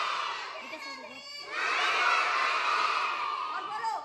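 A class of young children shouting together in unison: two long, loud shouts, the second starting a little under two seconds in.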